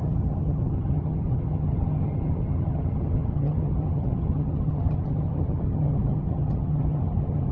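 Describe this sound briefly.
E7-series shinkansen running at speed, heard from inside the passenger car.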